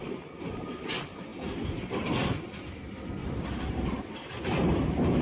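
Loaded Hino trucks driving off a ferry's steel ramp: diesel engines running and the wheels rumbling and clanking over the steel ramp plates, with several clanks and the loudest passage about four and a half seconds in.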